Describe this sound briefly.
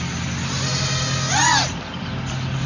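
Small quadcopter's electric motors and propellers buzzing overhead.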